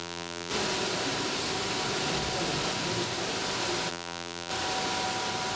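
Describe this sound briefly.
Beef gut serosa ribbon-processing machine running steadily.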